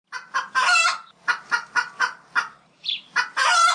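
A chicken clucking: a string of short clucks, with two longer, louder squawks, one about a second in and one at the end.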